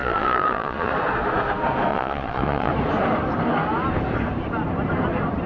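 Jet noise from a six-ship formation of Blue Impulse Kawasaki T-4 jets in flight: a steady rushing roar, with a thin whine that falls in pitch over the first second and a half.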